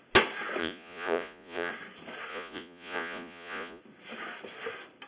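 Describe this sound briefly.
Wooden hand wool picker at work.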